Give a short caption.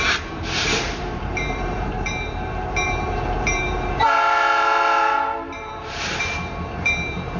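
BNSF freight train's diesel locomotives sounding the horn at a road level crossing.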